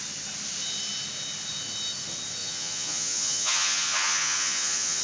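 CNC router spindle running with a steady high whine over a low hum; about three and a half seconds in, a loud rushing noise sets in, briefly breaks off, and continues as the bit cuts into the MDF board.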